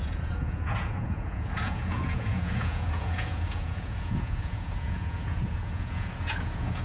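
Heavy diesel excavator engine running steadily, with several sharp clanks and knocks of steel and stone at irregular moments.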